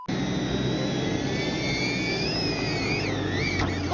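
A steady test-card beep cuts off under half a second in. Then a Toyota Tacoma pickup climbs a dirt hill: loud engine noise with a high whine that rises and falls.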